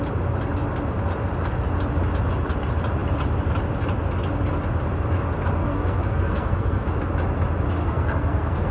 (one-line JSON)
{"title": "Hi-Crush Proppant Frac Sand mine, Wyeville, WI, USA - Hi-Crush Frac Sand extraction and loading", "date": "2013-05-05 16:30:00", "description": "Wisconsin has the most suitable sand in the country for the oil frac boom. Billions of pounds of this sand is being sent to wells in PA. Displacing land from one part of the country for profit in another part.", "latitude": "44.04", "longitude": "-90.41", "altitude": "279", "timezone": "America/Chicago"}